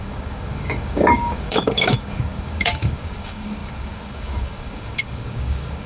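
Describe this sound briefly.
Ratchet handle with a Torx bit clicking in short runs as the new rear brake disc's retaining screw is turned.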